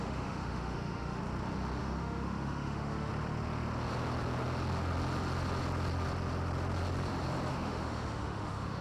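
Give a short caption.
Go-kart engine running hard through a lap, its note rising and falling with the kart's speed, over steady rushing noise.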